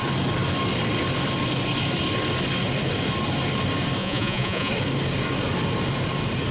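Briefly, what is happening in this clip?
Freight train of garbage container cars rolling past below, a loud steady rumble and rush of wheels on rail with a thin steady whine over it; the cars sound empty.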